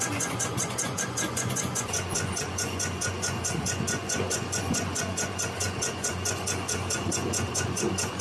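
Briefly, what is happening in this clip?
Machine tool running during cylinder-head machining.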